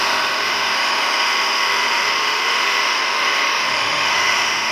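Cordless hammer drill running continuously in hammer mode, boring a mounting hole into a masonry ceiling. It holds a steady high pitch, sags slightly under load about four seconds in, and stops at the end as the hole is finished.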